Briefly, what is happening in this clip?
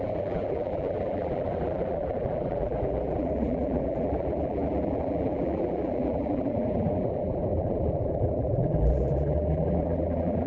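Motorcycle on the move: engine running under a steady rush of wind and road noise.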